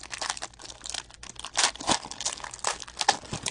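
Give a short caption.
A Black Diamond hockey card pack being opened by hand.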